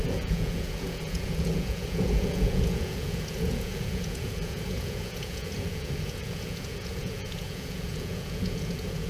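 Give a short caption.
Thunder from an intracloud lightning flash about 2 km away.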